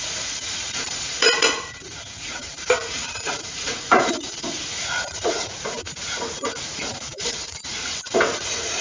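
Chopped onion and tomato sizzling in an oiled nonstick frying pan while a spatula stirs and scrapes through them in repeated strokes. About a second in come two sharp, ringing metallic clinks close together.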